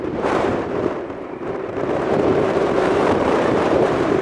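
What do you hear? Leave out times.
Turboprop engines of an ATR 72-202 freighter running as it taxis.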